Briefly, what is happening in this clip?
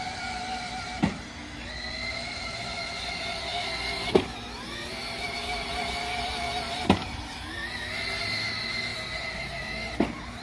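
Ride-on toy car's 12-volt electric drive motor and gearbox whining.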